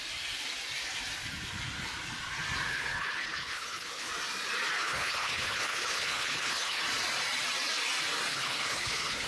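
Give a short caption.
Heavy tropical downpour.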